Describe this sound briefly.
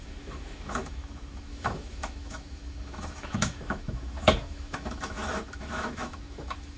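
Scattered, faint metallic clicks and knocks of a saw chain being shifted and clamped in the vise of an Einhell electric chain sharpener. The grinding wheel is switched off, and a faint steady hum lies underneath.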